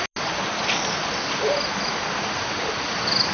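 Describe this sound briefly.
Steady outdoor ambience by a river: an even rush of flowing water.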